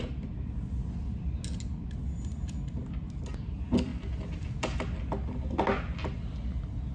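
Screwdriver working the terminal screws of a limit switch as a wire is fastened: scattered light clicks and scrapes over a steady low hum.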